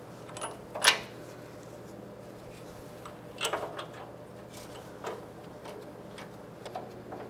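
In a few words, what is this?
bolts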